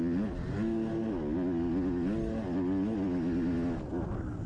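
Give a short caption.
Motocross bike engine heard from on board, revving hard and shifting as it laps the track: the pitch climbs in repeated surges and drops back, again and again, as the rider accelerates out of corners and backs off into them.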